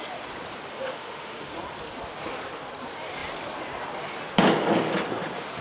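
A diver's entry into the pool off a 1-metre springboard: a sudden loud splash about three-quarters of the way in that dies away over about a second, after quiet outdoor pool ambience.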